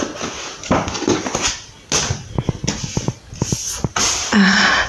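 Colouring books being handled on a wooden table: a book shut and set aside and the next one picked up. Irregular taps, knocks and paper rustles, with a louder rustle near the end.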